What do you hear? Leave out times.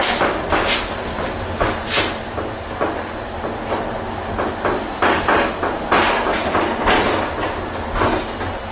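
Funicular car running up its inclined track, heard from inside: a steady low hum under irregular clicks, knocks and rattles.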